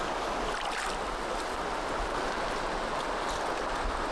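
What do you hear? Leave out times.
River current running steadily over a pebbly bank.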